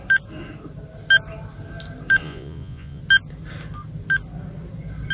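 Countdown timer beeping once a second: six short high pips, evenly spaced, over a low steady hum.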